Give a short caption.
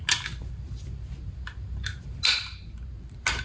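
Parts of a VZ58 rifle being handled and fitted back together.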